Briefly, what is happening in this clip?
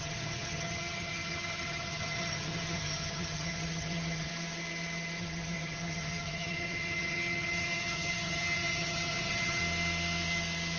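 Belt grinder running steadily with a constant whine over a sanding hiss as a cast brass sword guard is held against its belt.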